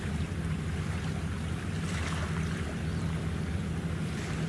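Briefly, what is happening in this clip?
Steady low drone of ship machinery.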